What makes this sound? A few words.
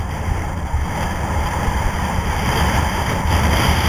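skis on snow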